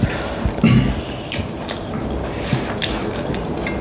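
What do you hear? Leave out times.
Eating by hand at a table: fingers mixing rice and curry on plates, light clicks and clinks of plates and bowls, and chewing, scattered all through.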